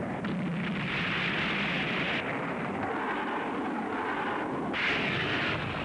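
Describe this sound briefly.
Continuous din of military live-fire exercise sound.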